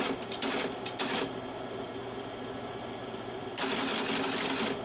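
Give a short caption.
Teletype Model 33 ASR being typed on, each keystroke printing and punching paper tape with a sharp mechanical clack.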